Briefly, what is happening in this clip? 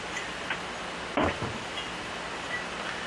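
Metal SuperTrapp muffler parts knocking together as they are handled and fitted on a workbench.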